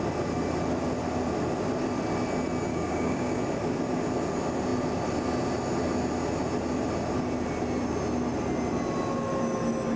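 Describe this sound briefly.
Cabin noise of a CRJ-200 regional jet on final approach and landing: a steady rush of airflow with the drone of its rear-mounted General Electric CF34 turbofans.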